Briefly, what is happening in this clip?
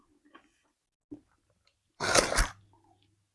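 Close, loud crunching of a person biting into and chewing fibrous raw sugarcane, in bursts of crunches with short pauses between them.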